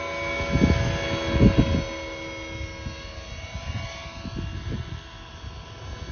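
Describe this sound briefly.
Electric RC helicopter (Align T-Rex 450 mechanics, brushless motor on a 3S battery) in flight: a steady whine of the motor and gears with the rotor hum, its pitch gliding up and down as it flies about.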